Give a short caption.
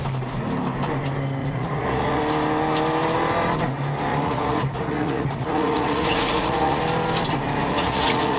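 Rally car's engine driven hard, heard from inside the cockpit. Its pitch climbs again and again as the car accelerates and drops back at each gear change, over a constant rush of tyre and road noise.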